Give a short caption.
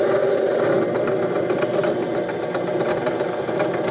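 A drill press running steadily with a wheel in its chuck, humming.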